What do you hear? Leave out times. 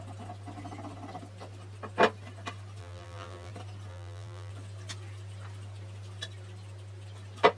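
A small screwdriver quietly scratches and picks old sealant out of the grooves of an aluminium camshaft oil seal retainer, with a few light ticks.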